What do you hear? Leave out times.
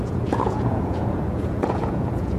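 Tennis ball struck by rackets in a baseline rally.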